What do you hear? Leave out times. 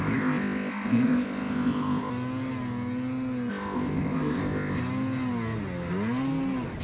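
Snowmobile engine running at high revs under hard throttle, its pitch dropping and climbing again several times as the throttle is eased and reopened.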